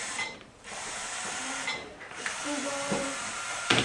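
Bee-Bot toy floor robot's small electric motors whirring as it drives one step after another, stopping briefly twice between steps. A sharp click near the end.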